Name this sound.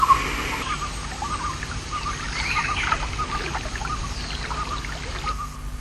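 bird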